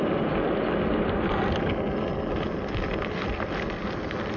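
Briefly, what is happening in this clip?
Ecotric 20-inch e-bike rolling over bumpy pavement: a steady rush of wind on the microphone and tyre noise, with frequent small rattles and clicks as the bike jolts over the bumps.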